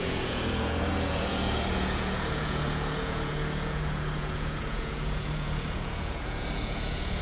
滿州門市, Manzhou Township - In front of the convenience store
In front of the convenience store, Bird sound, In the town center, Traffic sound
Manzhou Township, Pingtung County, Taiwan